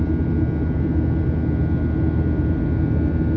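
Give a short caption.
Steady cabin drone of a Boeing 737-900ER's CFM56-7B turbofan engines during the climb, heard from inside the cabin beside the engine: a low rumble with several steady whining tones over it.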